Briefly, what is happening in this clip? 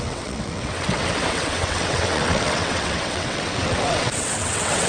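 Small sea waves breaking on a sandy beach.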